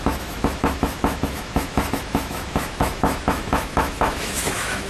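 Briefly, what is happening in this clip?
Faber-Castell Polychromos coloured pencil (Cold Grey I) flicking short fur strokes across hot-pressed watercolour paper.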